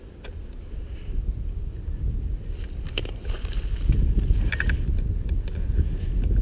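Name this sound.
gunshot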